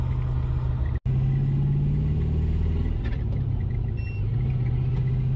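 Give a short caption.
Car engine running steadily while driving, heard from inside the car.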